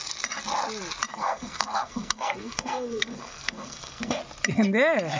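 Steel spatula stirring and scraping sliced bitter gourd frying in a pan, with repeated clinks of metal on the pan over a light sizzle. A short wavering voice-like call comes near the end.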